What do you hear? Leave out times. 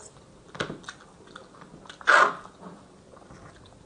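Chewing and mouth sounds of people eating chowmein noodles and chicken chilli, with forks scraping and clicking against the food tray. Scattered short sharp clicks.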